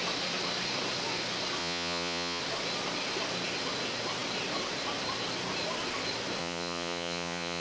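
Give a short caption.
Two-post hydraulic car lift lowering a car, a steady hiss with a faint high whistle from the fluid bleeding back through the release valve.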